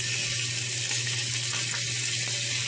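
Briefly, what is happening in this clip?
Skin-on chicken breast laid skin side down into hot oil in a cast-iron skillet.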